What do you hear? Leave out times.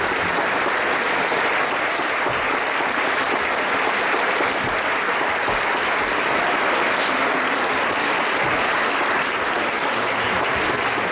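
Theatre audience applauding steadily: dense, even clapping with no pause.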